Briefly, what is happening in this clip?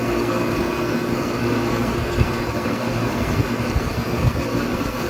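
Steady machine hum with a constant mid-pitched tone running under it, unchanging throughout.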